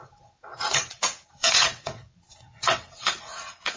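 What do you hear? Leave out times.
Scissors snipping through a strip of foil washi tape.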